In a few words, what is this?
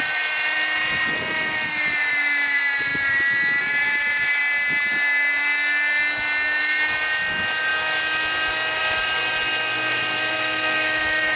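RC helicopter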